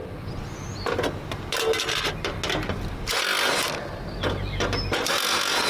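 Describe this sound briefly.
Cordless driver backing screws out of the sheet-metal panel of an outdoor AC condenser unit in several short bursts, with light metal rattles and clinks in between.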